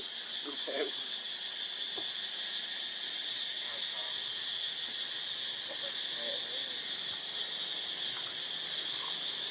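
Steady, high-pitched drone of an insect chorus, with a few faint short sounds about a second in and again about six seconds in.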